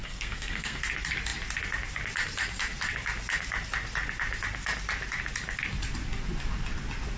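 Rimmel London Insta Fix and Go pump-mist setting spray spritzed onto the face in quick repeated sprays, about five a second, stopping about five seconds in.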